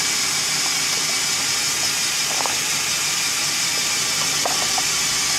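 LEGO Technic Mobile Crane 42009's Power Functions motor running steadily, driving the winch to lower the hook cable: a steady whirring hiss with a couple of faint clicks from the gearing.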